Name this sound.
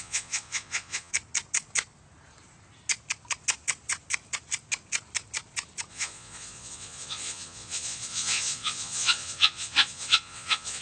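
guineafowl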